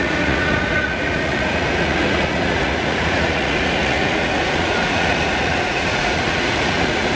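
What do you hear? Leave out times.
Electric commuter train passing close by: a steady, loud rumble of wheels on rail with some clickety-clack and a couple of sharp knocks.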